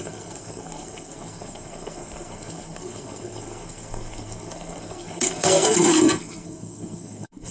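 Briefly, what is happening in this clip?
Stainless steel pot lid clanking against the pot as it is lifted off and set back on.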